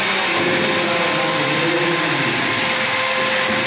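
Handheld electric power tools running free at full speed with no load: a steady high motor whine over a rushing noise.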